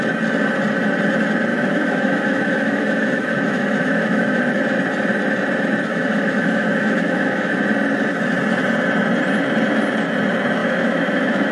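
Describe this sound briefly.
Rostock delta 3D printer running a print, its stepper motors giving a steady mechanical whine made of several held tones.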